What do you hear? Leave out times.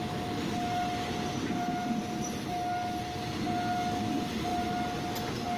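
Passenger carriages of a diesel-hauled suburban train rolling past a level crossing, with a steady rumble of wheels on the rails.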